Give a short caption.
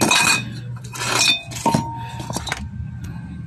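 Clinks and scrapes of metal washing-machine motor parts as a rotor is test-fitted into the motor housing.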